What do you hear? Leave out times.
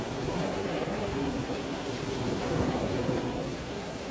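Steady rush of ocean surf with wind buffeting the microphone.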